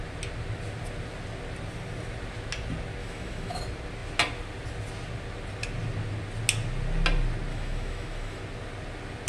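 Light, irregular clicks and taps of an aluminum denture stock tray being handled against a dental cast, about eight in all, the sharpest about four seconds in, over a steady low hum.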